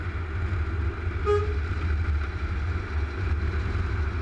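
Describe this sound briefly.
Steady low drone of a truck cruising at motorway speed, heard from inside the cab.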